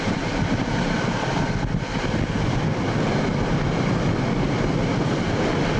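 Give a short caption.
NJ Transit commuter train running at speed, heard from the vestibule between cars through an open window.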